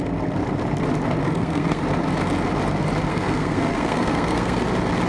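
Steady vehicle running rumble with a low, even engine-like hum.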